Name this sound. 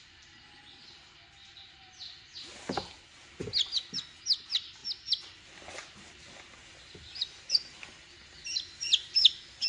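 chick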